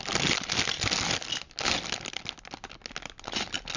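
Clear plastic parts bags full of LEGO pieces crinkling as hands handle and turn them. The crinkling comes in irregular bursts, with a short break a little before the middle.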